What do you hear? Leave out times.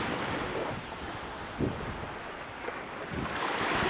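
Small Mediterranean waves breaking and washing up a sandy shore.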